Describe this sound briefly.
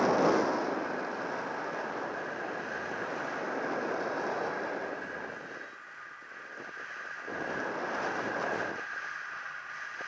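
Wind rushing over the camera microphone of a paraglider in flight, rising and falling in gusts.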